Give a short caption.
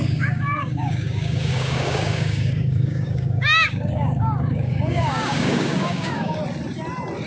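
Children's high voices calling and chattering in short bursts over the recurring hiss of small waves washing up the beach, with a low steady hum underneath.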